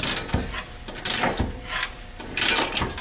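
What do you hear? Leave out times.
Hand socket ratchet being worked back and forth.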